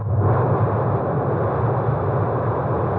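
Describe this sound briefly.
Terumo UTD-5A ultrasonic fetal Doppler's speaker output.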